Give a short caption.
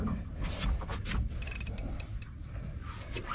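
Spinning fishing reel being worked as a shark is brought to the boat, its gears and mechanism clicking in quick runs.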